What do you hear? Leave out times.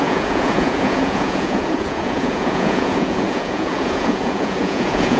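Steam-hauled heritage passenger train running along the track, heard from an open carriage window: a steady, loud rush of wheel and rail noise, with wheels clicking over rail joints.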